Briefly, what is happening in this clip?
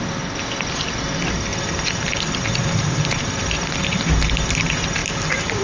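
A calico cat eating chunks of fish from a plate close to the microphone: scattered small chewing clicks and smacks.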